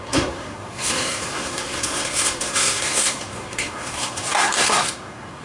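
A kitchen oven being opened and the baked loaf taken out with a quilted oven glove: rustling and scraping, then two loud metallic clatters about four and a half seconds in. A faint steady low hum runs underneath.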